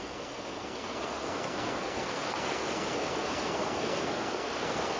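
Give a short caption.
Small waves breaking on a sandy beach, with foamy surf washing up the shore in a continuous rush that swells and ebbs.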